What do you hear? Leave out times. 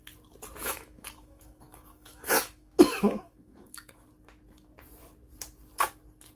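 Close-miked eating sounds: a person chewing and crunching on fried fish and crab with rice, with scattered sharp crunches and smacks.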